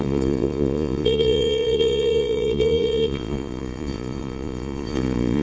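A vehicle horn sounds about a second in: three honks run almost together over about two seconds. Under it runs the steady rumble of wind and traffic as a scooter rides along.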